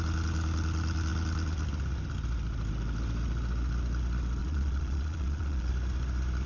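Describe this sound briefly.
Zenair 701 STOL ultralight's Rotax engine and propeller running.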